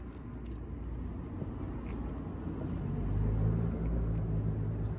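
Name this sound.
traffic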